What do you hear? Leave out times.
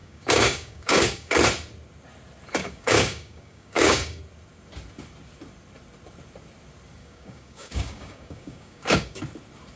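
Impact wrench fired in about twenty short bursts, each a brief rattle, turning a scissor jack's screw to tilt a transfer case on the bench to a target angle.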